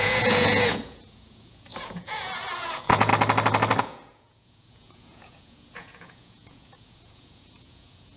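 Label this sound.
impact driver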